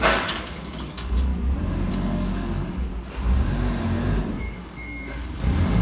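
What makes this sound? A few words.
tape measure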